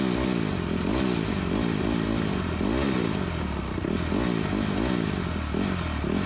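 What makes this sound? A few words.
dirt bike engine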